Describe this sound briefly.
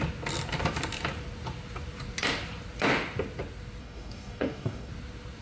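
Irregular clicks and knocks of hand tools on metal during work on a scooter's exhaust fittings.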